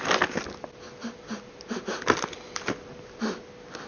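A plastic cookie bag crinkling faintly as it is handled, in short, irregular crackles and rustles.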